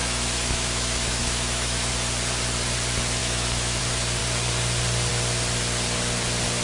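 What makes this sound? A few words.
electrical hum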